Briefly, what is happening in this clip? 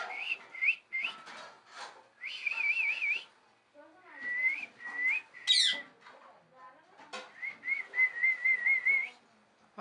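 Young parakeets calling with whistled chirps.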